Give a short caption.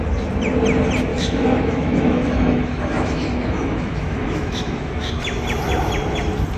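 Birds chirping in short, quick calls.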